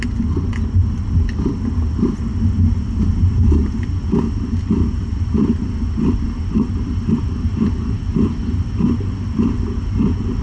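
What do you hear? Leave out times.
Nursing mother cat purring, a steady low rumble that pulses unevenly.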